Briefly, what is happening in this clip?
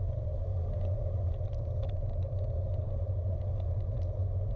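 Wind buffeting the microphone of a bike-mounted camera while a bicycle rides along a tarmac lane. The result is a loud, steady rumble, with tyre noise from the road surface and scattered clicks and rattles.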